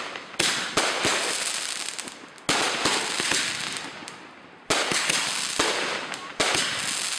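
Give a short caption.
Aerial fireworks bursting close overhead.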